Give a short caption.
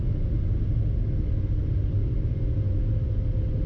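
Steady low rumble of a Boeing 777-300ER's cabin on approach, heard at a window seat beside its GE90-115B engine, with a faint steady hum over it.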